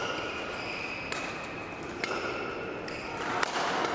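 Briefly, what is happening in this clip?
Badminton rally.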